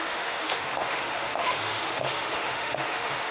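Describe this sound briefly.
Large kitchen knife chopping vegetables on a plastic cutting board.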